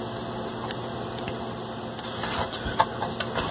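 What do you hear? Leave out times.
Small metal tool scraping and flicking old solder off a capacitor's wire leads.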